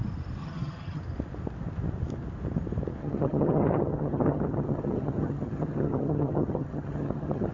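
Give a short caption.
Wind buffeting the microphone of a camera on a moving bicycle: a rumbling noise that swells and fades in three long surges.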